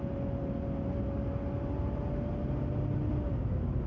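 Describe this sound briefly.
Volvo B7TL double-decker bus driving, heard from the upper deck: steady engine and road rumble under a loud cooling fan.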